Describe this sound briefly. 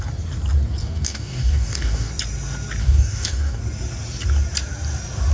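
Close-miked chewing and biting of grilled chicken blood.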